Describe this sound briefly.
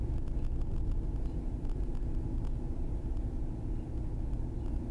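Mercedes-Benz car driving, heard from inside the cabin: a steady low rumble of engine and road noise.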